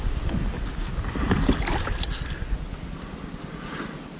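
Wind rumbling on the microphone aboard a plastic kayak, with a few light knocks and clicks of gear against the hull as a landing net is handled; the rumble dies down about three seconds in.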